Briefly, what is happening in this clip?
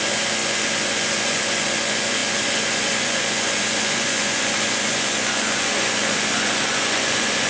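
Dremel rotary tool running at high speed under CNC control, its bit routing a groove into MDF: a steady whine with continuous cutting noise.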